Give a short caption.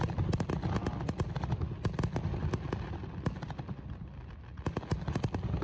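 Aerial fireworks display: a rapid barrage of sharp bangs and crackling over a steady low rumble, with short lulls between volleys.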